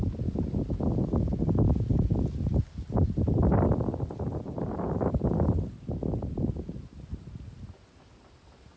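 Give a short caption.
Wind buffeting the microphone in irregular gusts.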